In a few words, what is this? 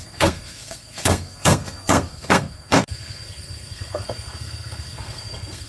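tool strikes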